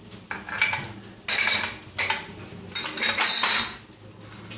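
A steel spoon clinking and scraping against small glass bowls as soy sauce is spooned onto raw chicken pieces: a string of sharp clinks, the loudest and most ringing about three seconds in.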